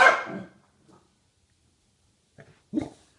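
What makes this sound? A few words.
dog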